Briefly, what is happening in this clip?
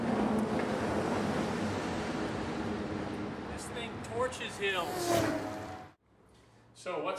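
Cable car on its street track, a steady loud rumble and rattle of the car and its running cable.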